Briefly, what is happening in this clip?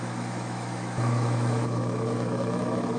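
Compact washing machine's drain pump running with a steady low hum as it pumps out the wash water, which the owner calls quiet.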